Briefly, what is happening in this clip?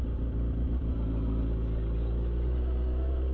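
Motor vehicle engine running with a deep rumble.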